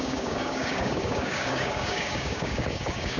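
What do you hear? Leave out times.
Small helicopter departing.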